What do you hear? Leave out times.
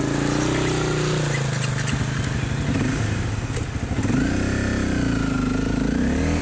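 Dirt bike engine running as it is ridden along a trail, its revs rising and falling several times as the throttle is opened and eased off.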